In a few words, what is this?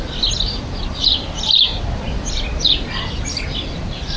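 bird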